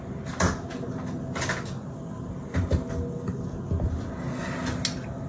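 Distant fireworks going off: a few scattered sharp pops, the loudest about half a second in.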